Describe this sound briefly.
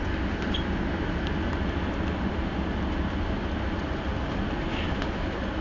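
Coach bus engine and road noise heard from inside the driver's cab.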